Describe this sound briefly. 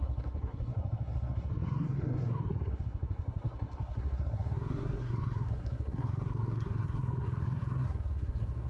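Small motorcycle engine running under way.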